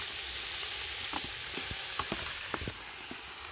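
Pieces of goose sizzling as they fry in oil with lemongrass in an aluminium pot over a wood fire, a steady hiss with a few sharp pops. The sizzle eases a little about two and a half seconds in.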